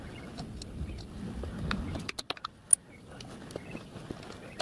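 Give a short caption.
Small clicks and clinks of steel letter punches being handled and set into a wooden guide block.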